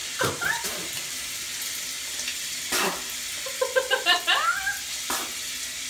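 Shower spray hissing steadily, with high-pitched wordless vocal cries: a short falling wail about half a second in and a run of quick, rising and falling cries around three and a half to four and a half seconds in.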